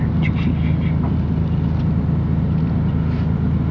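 A steady low hum, with a few faint short chirps.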